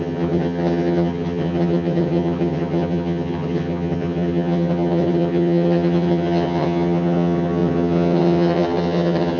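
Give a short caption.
1973 Ford XA Falcon Coupe race car's engine heard from inside the cabin, under hard acceleration on track.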